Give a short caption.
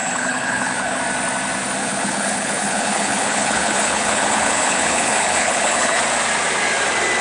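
Two coupled British Rail Class 159 diesel multiple units accelerating away past the camera, their underfloor Cummins diesel engines running under power.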